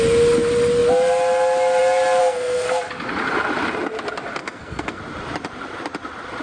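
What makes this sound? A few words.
steam train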